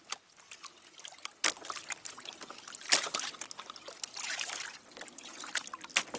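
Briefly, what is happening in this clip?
Water lapping and splashing against the hull of an anchored kayak, with irregular small knocks and clicks.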